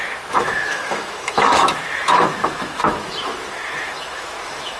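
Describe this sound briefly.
Metal clinks and scrapes of a wrench working the bolts of a roller's bearing housing on a Claas Rolant 46 baler, in short bursts.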